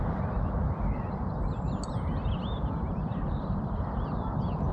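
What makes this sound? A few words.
fishing rod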